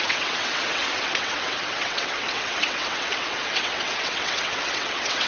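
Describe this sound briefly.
Steady rain falling on window glass: an even hiss with many single drops tapping sharply throughout.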